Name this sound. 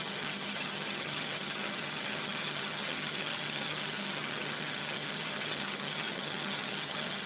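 machine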